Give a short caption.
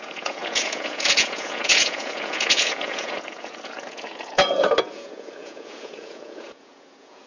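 Rice porridge boiling hard in a cast-iron pot, a steady bubbling hiss.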